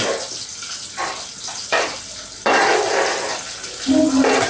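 Water from a kitchen tap running and splashing in short bursts that start suddenly and fade. A steady low tone comes in near the end.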